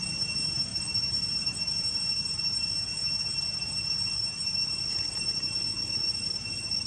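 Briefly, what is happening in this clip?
Steady high-pitched whine holding two constant pitches over a low rumble, unchanging.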